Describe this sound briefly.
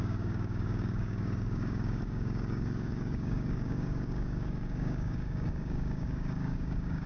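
Yamaha V-Star 1300's V-twin engine running steadily while the motorcycle cruises at highway speed.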